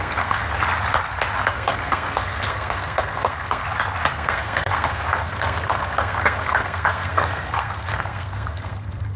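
Large audience applauding, with many sharp individual claps standing out over the steady clapping, dying away about eight and a half seconds in.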